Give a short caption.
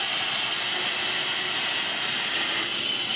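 CNC plasma torch cutting a metal pipe: a loud, steady hiss of the plasma arc and its air jet.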